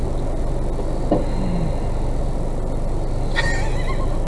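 Steady low rumble of an idling vehicle engine heard from inside a car. A single short knock comes about a second in.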